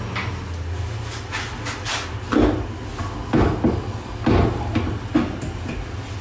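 Clanks and knocks from a Silex electric contact grill as its metal lid is lifted and lowered over a round of dough; three sharp knocks stand out, with smaller ones between. A steady low hum runs beneath.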